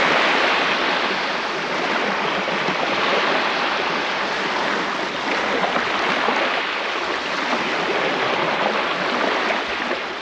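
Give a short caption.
Baltic Sea surf washing onto the shore.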